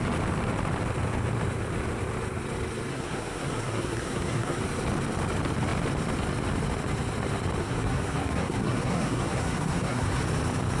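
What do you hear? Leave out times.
Kawasaki Versys 650's parallel-twin engine running on the move, with wind rushing over the microphone.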